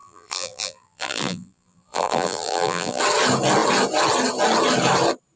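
Metal spoon stirring yogurt and ghee in a metal pot, scraping against the pot: a few short clinks, then about three seconds of continuous scraping that stops abruptly.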